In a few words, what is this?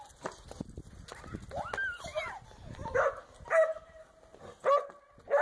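dog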